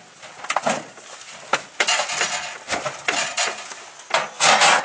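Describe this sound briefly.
Irregular clatter of metal clinks and knocks as a small sheet-metal wood stove is tended by hand, with a few louder knocks among lighter clinks.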